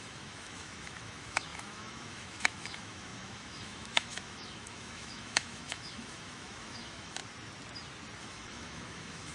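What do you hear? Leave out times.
Knife slicing a watermelon on a plate.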